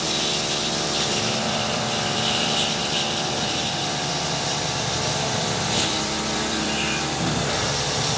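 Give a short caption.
Homemade CNC milling machine cutting a plate with a small end mill under flood coolant: the spindle and cut make a steady whine of several fixed tones over a constant hiss of cutting and spraying coolant.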